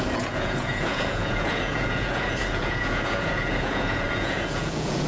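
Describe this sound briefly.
Cutlery-factory machinery running.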